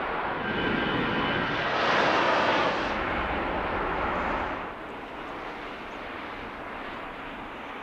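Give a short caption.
Jet airliner passing close by.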